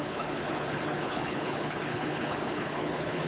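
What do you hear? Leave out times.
Polamco engine lathe running with a steady low hum from its motor and headstock gearing.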